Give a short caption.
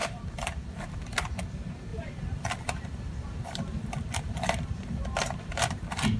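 Rubik's cube clicking as its layers are turned: quick, irregular runs of sharp plastic clicks.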